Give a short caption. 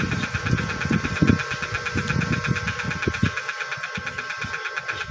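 Irregular low rubbing and bumping of hands handling modelling clay close to the phone's microphone, over a steady machine-like hum with a fast pulse.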